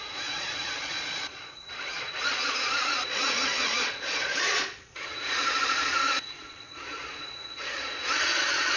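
A handheld power tool running in repeated bursts of one to two seconds, stopping briefly between them, as the threaded holes in an engine block are cleaned out.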